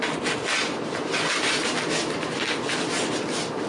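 A blunt letter opener sawing and tearing through the top of a mailing envelope: a run of crackling, rustling paper with a few sharper rips about a half, one and a half and two and a half seconds in.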